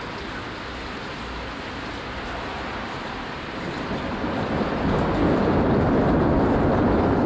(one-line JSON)
{"title": "Oberkassel, Düsseldorf, Deutschland - Düsseldorf, under rhine bridge, April hailstorm", "date": "2012-04-19 10:16:00", "description": "Standing under a part of a rhine bridge at an april early afternoon. The sound of a hailstorm and some passing by cars in the distance.\nsoundmap nrw - topographic field recordings and social ambiences", "latitude": "51.23", "longitude": "6.76", "altitude": "31", "timezone": "Europe/Berlin"}